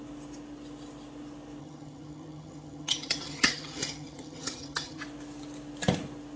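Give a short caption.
Spice jar shaken over a glass mixing bowl.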